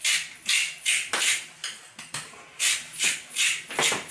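Salt mill twisted by hand: a steady run of gritty grinding rasps, roughly two or three a second.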